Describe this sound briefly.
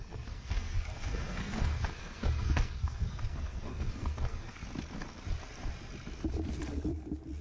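Mountain bike rolling fast down a rocky dirt trail: tyres crunching over dirt and stones and the bike rattling with many sharp knocks over rocks, with heavy wind buffeting on the microphone.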